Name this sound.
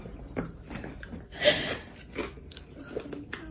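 chewing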